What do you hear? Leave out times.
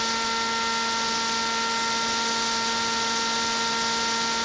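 Motor and propeller of an RC FPV plane in flight, heard from a camera mounted on the plane: a steady whine of several even tones over a rush of wind noise.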